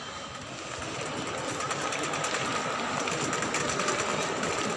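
Red plastic shopping cart rattling as it is pushed, its wheels clattering steadily over the floor and growing louder about a second in.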